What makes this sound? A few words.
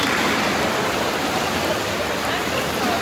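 whistle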